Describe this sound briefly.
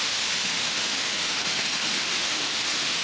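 Steady rushing hiss of falling water.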